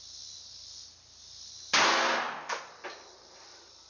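A single .380 ACP pistol shot from a Bersa Thunder 380 Plus, a sharp crack about two seconds in with a short ringing tail. Two fainter knocks follow within the next second.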